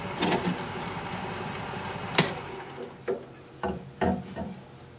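Wood lathe running with no cut being made, then winding down and stopping about three seconds in. A sharp click and a few short knocks come as the tool and the burl bowl are handled.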